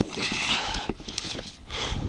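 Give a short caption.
Airsoft guns firing full-auto bursts, a rapid clicking rattle of shots.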